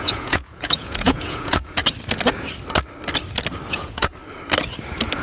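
Benjamin Sheridan Blue Streak .20 calibre multi-pump air rifle being pumped up: its pump lever is worked about once every second and a bit, and each stroke gives a sharp metallic clack, with lighter clicks in between.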